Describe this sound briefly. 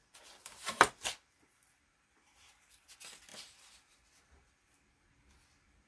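Sheets of paper being handled, slid and shuffled over a cutting mat, with a clear acrylic ruler moved and set down among them.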